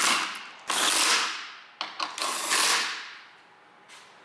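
Handheld power tool on a long socket extension driving the headlight mounting bolts tight, run in about four short bursts in the first three seconds, then stopping.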